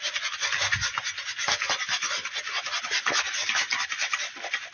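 Boneless chicken cutlets coated in a dry seasoning rub being shaken around in a plastic bowl. The meat and seasoning slide and tumble against the plastic in a rapid, continuous scratchy rustle.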